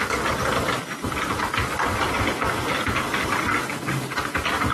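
Typing on a computer keyboard: a run of faint, quick, irregular keystrokes.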